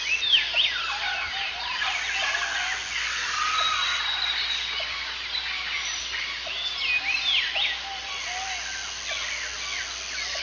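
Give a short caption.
A dense chorus of many birds chirping and chattering, short overlapping calls with no break, and every so often a brief burst of high buzzing.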